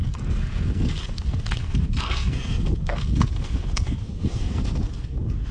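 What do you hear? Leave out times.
Wind buffeting the microphone in a steady low rumble, with repeated crunches, scrapes and clicks of a winter tip-up, its spool and line being handled in snow at an ice hole.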